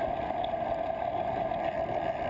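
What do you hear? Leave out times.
Steady wind and road rumble from a moving bicycle, picked up by a bike-mounted GoPro Hero 2, with a constant hum running underneath.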